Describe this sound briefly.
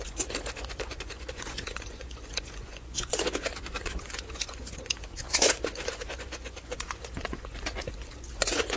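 Close-miked eating.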